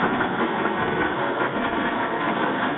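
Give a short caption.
1899 Buffalo Pitts threshing machine running, a steady, fast mechanical clatter from its belts and moving parts while it threshes.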